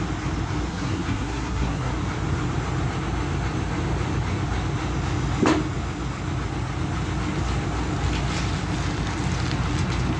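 Steady running noise of an electric band sawmill's motor and blade, with one sharp knock about five seconds in.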